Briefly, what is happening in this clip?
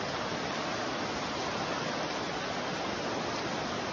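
The Ossipee River in flood: fast, high water rushing and churning past trees along the bank in a steady, unbroken noise.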